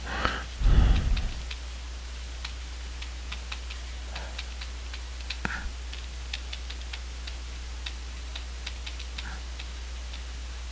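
Steady low electrical hum with faint, scattered clicks and ticks, and a brief soft low sound about half a second in.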